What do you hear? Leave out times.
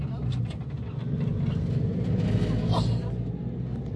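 Engine and road noise of a vehicle heard from on board while it drives along at a steady speed.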